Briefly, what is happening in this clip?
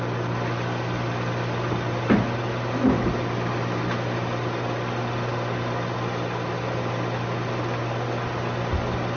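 Film projector running: a steady motor-and-fan hum with a low drone.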